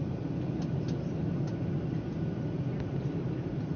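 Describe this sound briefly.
Steady cabin noise of a Boeing 737-900ER with CFM56-7B engines: an even, low roar of engines and airflow, with a few faint clicks.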